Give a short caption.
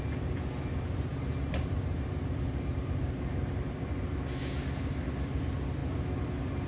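Diesel-hauled commuter train standing at the platform.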